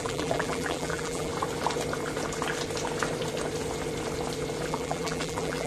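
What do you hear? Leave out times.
Thick tomato gravy of shahi matar paneer simmering in a kadhai, bubbling with many small, irregular pops.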